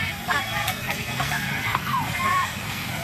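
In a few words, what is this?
motorcycle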